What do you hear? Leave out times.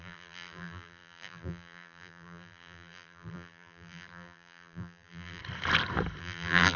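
Kayak hull slapping through choppy waves.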